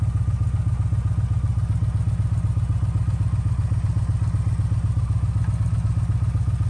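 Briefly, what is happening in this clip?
Motorcycle engine idling steadily and loudly.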